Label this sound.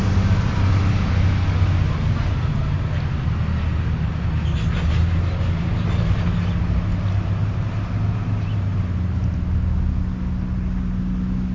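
engine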